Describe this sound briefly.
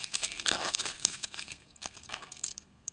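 Hands unpacking a Kinder Joy toy capsule: the plastic capsule's seal peeling and tearing, and the folded paper leaflet crinkling and rustling as it is opened, in uneven bursts.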